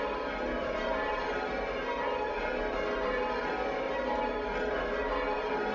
University of Oxford, University Offices, Wellington Square, Oxford, UK - Oxford Society of Change Ringers ringing the bells down at the end of their ringing practice
This was recorded inside the bell tower at Lincoln College, Oxford, where there are 8 bells, dating from the 1600s. They are not very big bells, and they sound very different outside the tower from inside it! I was at the bell-ringing practice of the Oxford Society of Change Ringers and I learnt that at the start of the practice all of the bells must be rung up (that is, they must be rung so that their 'mouths' are facing upwards;) and that at the end of the practice all of the bells must be rung down again (that is, they must be rung so that their 'mouths' are facing down.) I am only monitoring on laptop speakers, so it's hard to hear whether or not the recording preserves the same sense that I had while in the room, of the bells above us gradually turning over until they were ringing downwards, but that is what was happening in this recording.